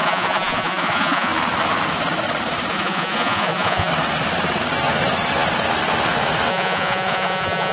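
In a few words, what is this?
helicopter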